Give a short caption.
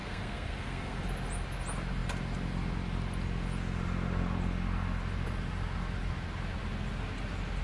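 Steady outdoor urban background: a low rumble with a steady hum, like distant traffic and machinery.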